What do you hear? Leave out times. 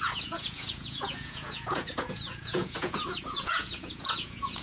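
A flock of chickens clucking and calling, with four loud, short, rising calls standing out and stretches of quick, repeated clucking.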